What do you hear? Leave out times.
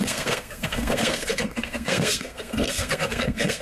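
Painted sheet-metal roofing panel being bent and pressed by gloved hands: irregular rubbing with many short clicks and light knocks as the metal flexes and slides.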